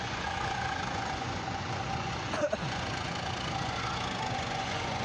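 Tour bus pulling away, its engine running under steady street noise, with a thin high tone held throughout and a single sharp knock about two and a half seconds in.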